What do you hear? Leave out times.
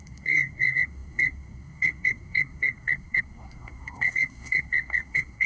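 Hand-blown duck calling close by: first several long, raspy, wavering calls.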